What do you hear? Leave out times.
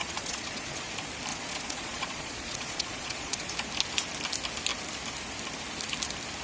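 Steady rain falling, a dense patter of drops hitting a surface.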